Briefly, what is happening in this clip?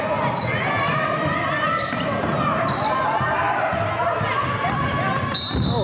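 Basketball game sounds in a gym: a basketball bouncing on the hardwood floor amid steady, indistinct overlapping voices of players and spectators calling out, echoing in the large hall.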